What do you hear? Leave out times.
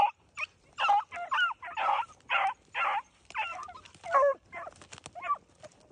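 Beagles baying as they run a rabbit: many short, high hound barks and bawls in quick runs.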